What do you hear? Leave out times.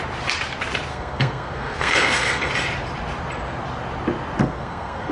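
Handling noises: two spells of rustling from a paper instruction sheet and a plastic bag of hardware, with a few sharp metal clicks and clinks of small parts against the creeper's steel frame.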